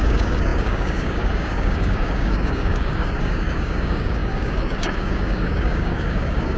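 Steady city street ambience: the low rumble of road traffic and the general noise of a busy street, with a brief sharp high sound about five seconds in.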